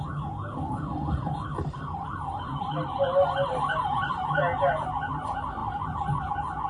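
Police car siren in yelp mode, its pitch rising and falling rapidly, about three to four times a second, over a steady low engine hum, heard from inside the cruiser.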